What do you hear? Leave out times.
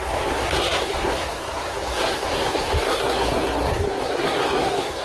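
Wind buffeting the microphone over water rushing past the hull of a sailboat under sail, rising and falling in gusts.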